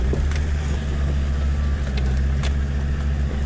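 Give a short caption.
Land Rover Discovery 2's Td5 five-cylinder turbodiesel running steadily while the vehicle crawls over a rough, rocky track, heard from inside the cabin. Scattered knocks and rattles sound over the engine.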